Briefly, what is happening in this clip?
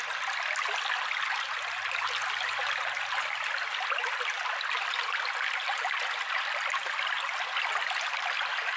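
Steady bubbling and trickling water, a dense run of tiny pops and splashes, with no deep sound under it.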